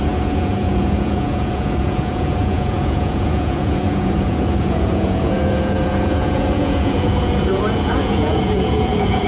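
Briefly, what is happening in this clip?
Running sound of a Kawasaki C151 metro train heard from inside.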